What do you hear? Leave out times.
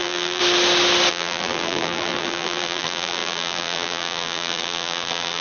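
RC model plane in flight, heard from its onboard camera: a steady motor and propeller drone under heavy wind rush.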